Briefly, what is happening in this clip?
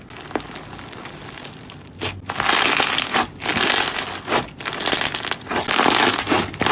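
Hands pressing and squeezing crunchy slime with foam balls and beads, giving crackling pops.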